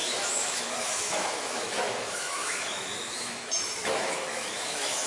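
Electric 1/10-scale RC stadium trucks racing in a large hall: motors whining up and down in pitch with the throttle over a steady rushing noise of tyres and running gear.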